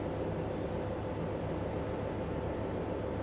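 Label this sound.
room tone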